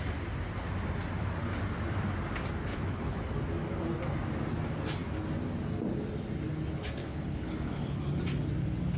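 Steady low mechanical rumble, like an engine running nearby, with one brief sharp sound that falls in pitch about five and a half seconds in.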